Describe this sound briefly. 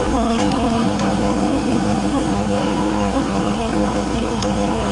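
Low, steady electrical mains hum with a few faint ticks.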